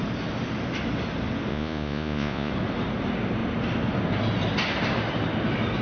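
Kawasaki R211T subway train approaching through the station tunnel: a steady low rumble of wheels on rails that grows a little louder as it nears, with a few sharp clicks from the wheels on the track.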